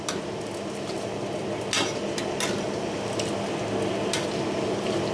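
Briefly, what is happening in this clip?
A wok of water at a hard boil over a gas burner, giving a steady bubbling rush as mixed vegetables blanch in a perforated strainer basket. Scattered sharp metal clicks come from the ladle knocking against the strainer and the wok.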